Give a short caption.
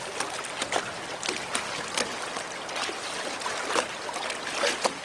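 Shallow river running fast over a cobble riffle: a steady wash of water with many small splashes and gurgles.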